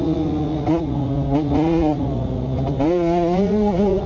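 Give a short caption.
2011 KTM 150 XC's two-stroke single-cylinder engine heard from on board while riding, revving up and dropping back again and again as the rider works the throttle through the gears.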